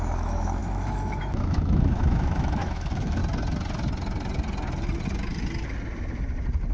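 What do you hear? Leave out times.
Farm tractor's diesel engine running steadily, pulling a seed drill through tilled soil.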